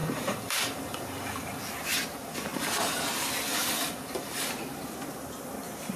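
Plastic laptop case being handled and turned over on a work surface: one sharp click about half a second in, then a few faint scrapes and rustles.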